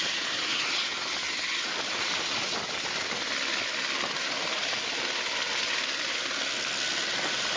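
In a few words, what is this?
helicopter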